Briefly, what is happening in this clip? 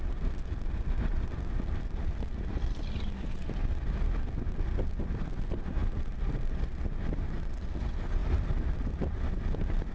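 Steady low rumble of a car driving at speed, heard from inside the cabin: road and engine noise.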